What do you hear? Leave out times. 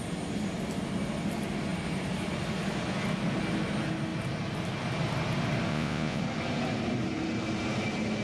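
Steady, loud jet airliner engine noise.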